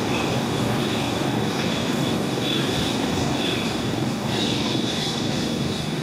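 Birds chirping: short, high, whistly notes, several every second, over a faint steady outdoor background hum.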